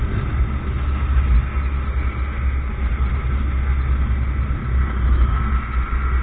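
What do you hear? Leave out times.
Motorcycle running along a street on a ride: a steady low engine and road rumble with no sudden events.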